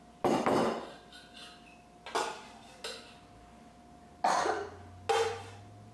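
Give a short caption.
Metal serving utensils and cutlery clinking and knocking against stainless steel pots, lids and plates while food is served at a table: a string of separate sharp clinks.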